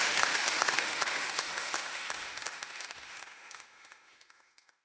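Audience applauding, the clapping fading away over about four seconds.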